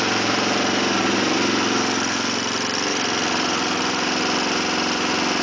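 Turbocharged, fuel-injected KTM 525XC single-cylinder four-stroke engine running steadily on its newly reground camshaft.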